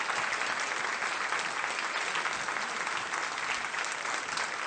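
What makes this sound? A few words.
applause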